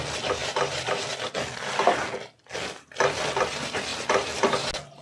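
Silicone spatula stirring and scraping thick, grainy sugar syrup around a non-stick pan, with two short pauses past the middle. This is boiled sugar syrup being worked off the heat as it begins to crystallize into boora.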